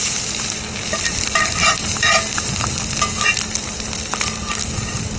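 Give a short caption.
Oil sizzling in a cast-iron skillet over a charcoal fire.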